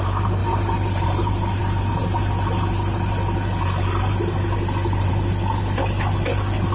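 JCB backhoe loader's diesel engine running steadily at a distance while the machine works its boom and front bucket to cross a trench, with a few faint knocks late on.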